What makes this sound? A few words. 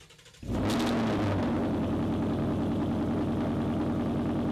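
car engine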